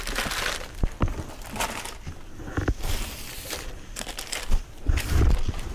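Packaging crinkling and rustling as items are handled and unwrapped, with scattered small clicks and two dull thumps near the end.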